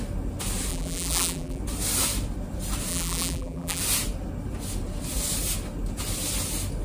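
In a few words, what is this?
mop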